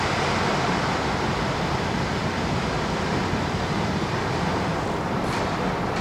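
Steady rushing noise of water in an aquarium tank, with a few faint sharp ticks near the end.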